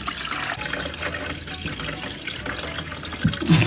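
Kitchen tap running, its stream pouring into a stainless steel pot to fill it with water over pieces of raw spleen.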